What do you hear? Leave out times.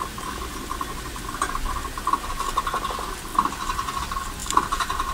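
Hamsters chewing food.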